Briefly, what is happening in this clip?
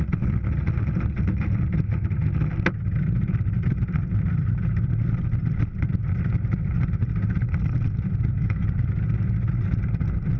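Bobsled running down an ice track, heard from inside the sled: a loud, steady rumble of the steel runners on the ice with the hull rattling and vibrating.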